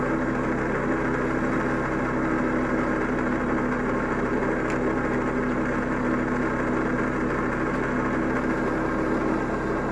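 Benchtop drill press running steadily at speed, its motor humming evenly as it spins a PVC pulley disc chucked on a bolt like a lathe.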